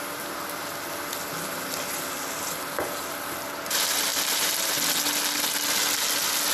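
Onion-tomato masala thinned with water, simmering and sizzling in a frying pan as the water boils down. A single sharp tap about three seconds in, and about a second later the sizzle turns suddenly louder and hissier.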